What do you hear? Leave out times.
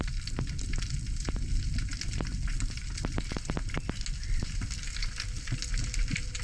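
Underwater reef crackle: dense, scattered sharp clicks over a low rumble of moving water.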